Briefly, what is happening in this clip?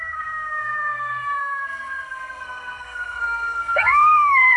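A long, steady wail slowly dropping in pitch.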